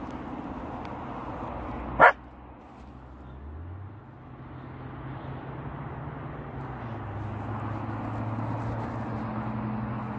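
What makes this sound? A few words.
dog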